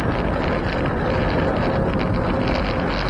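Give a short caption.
Wind rushing over the microphone on a moving bicycle, mixed with street traffic noise.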